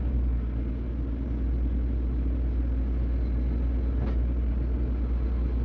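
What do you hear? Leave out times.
Excavator diesel engine running steadily under working load, a constant low hum, as the bucket levels loose soil.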